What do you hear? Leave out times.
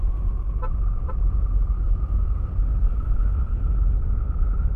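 Yamaha NMAX scooter riding at speed: a heavy, steady low rumble of wind and road noise over the engine, with a faint whine that climbs slightly in pitch as the scooter gains speed.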